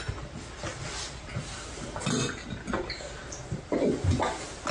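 Chopsticks and spoons clinking against ceramic bowls at a dinner table, with two louder sharp clinks, about two seconds in and near the end, and a few faint knocks between.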